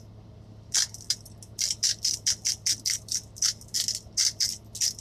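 Hand-twisted salt grinder crushing salt: a quick, regular series of gritty crunches, about three or four a second, starting just under a second in, after a couple of single clicks.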